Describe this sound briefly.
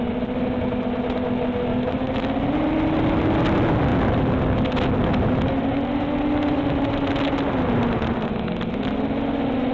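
Motors of a 7-inch FPV quadcopter (2508-size 1750kv brushless motors on 7-inch two-blade props) whining in flight, the pitch sinking and climbing as the throttle changes.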